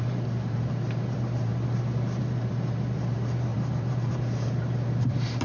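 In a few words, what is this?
pencil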